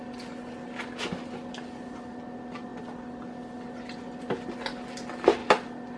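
Hands working stuffing into a raw turkey's cavity in a disposable aluminium foil roasting pan: soft squishing with a few sharp crinkles and clicks from the foil pan, the two loudest close together near the end. A steady low hum runs underneath.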